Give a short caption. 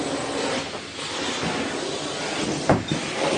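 Carpet-cleaning extractor running, its vacuum pulling through a wand worked across the carpet in strokes.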